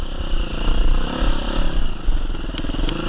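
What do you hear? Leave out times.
Enduro dirt bike engine revving up and down under load while climbing a rocky slope, heard from on the bike. A few sharp knocks are heard along the way.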